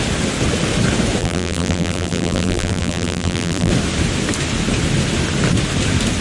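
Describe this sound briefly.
Steady rain with low, rolling thunder.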